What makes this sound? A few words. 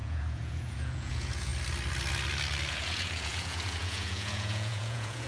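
truck engine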